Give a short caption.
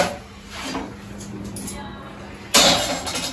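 Stainless steel pots clanking as they are handled and set down on a gas stove: a few short knocks.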